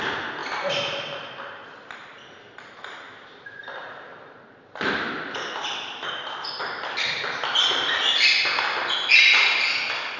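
Table tennis ball being hit back and forth, each stroke off the rubber and each bounce on the table a sharp click with a short ping. The hits are sparse at first, then come thick and fast in a rally over the second half.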